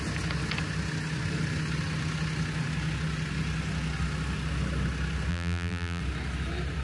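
Vehicle engine idling steadily, a constant low hum, with a few faint ticks in the first second.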